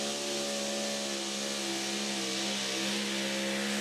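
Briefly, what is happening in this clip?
Super modified two-wheel-drive pulling truck's supercharged engine running at full throttle under load as it drags the pulling sled, its pitch holding mostly steady with slight wavering.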